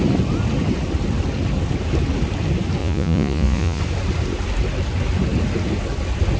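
Low, steady rumble of wind buffeting the microphone and water rushing past the hull of a moving boat.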